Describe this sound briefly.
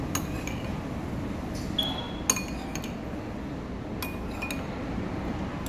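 Metal spoon and fork clinking against a bowl during a meal: several short, ringing clinks spaced irregularly, over a steady background hum.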